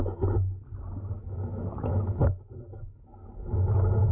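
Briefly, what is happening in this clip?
Muffled underwater sloshing and churning as a sand scoop is worked into a murky pond bottom, rising and falling in surges.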